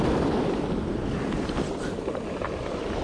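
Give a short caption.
Waves breaking and washing up a cobble beach, with wind on the microphone.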